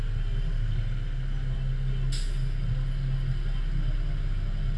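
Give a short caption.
Car engine idling with a low rumble.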